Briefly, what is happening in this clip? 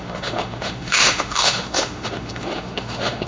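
Close-miked biting and chewing of crisp fried snacks.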